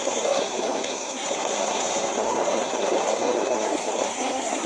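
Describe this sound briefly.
Steady rushing beach ambience: small waves washing up the sand, mixed with wind.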